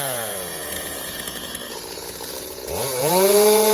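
Stihl MS 250 two-stroke chainsaw cutting brush. At first its engine note wavers under load, then falls back toward idle. About three seconds in it revs up sharply to a loud, steady full throttle.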